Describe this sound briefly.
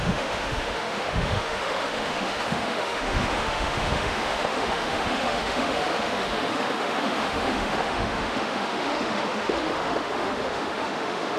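Brook water rushing over rocks, a steady rush with scattered low thumps.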